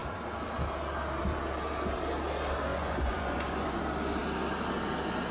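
White noise machine giving off a steady, really loud hiss, running to keep sleeping children from waking. A few soft thumps in the first half come from someone climbing carpeted stairs.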